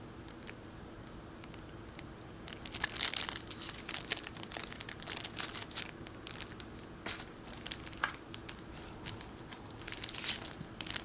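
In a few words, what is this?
plastic bag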